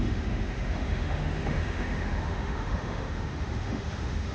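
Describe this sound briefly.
Busy city street ambience: a steady low rumble of road traffic with indistinct voices.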